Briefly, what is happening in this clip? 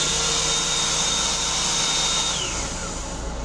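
Rumble of a moving commuter railcar with a few knocks.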